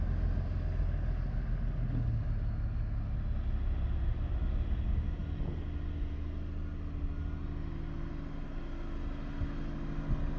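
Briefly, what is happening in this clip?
CAT-powered Kenworth T800H tandem dump truck with loud pipes pulling away and driving past, its diesel engine working hard.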